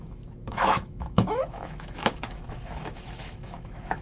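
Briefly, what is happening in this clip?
A foil trading-card pack and its box handled and torn open: crinkling with several sharp tearing bursts.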